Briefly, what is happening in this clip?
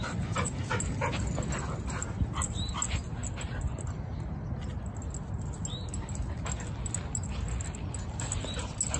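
Dogs fetching tennis balls on bare dirt, giving short whimpering cries, with scattered light clicks and scuffs over a steady low rumble.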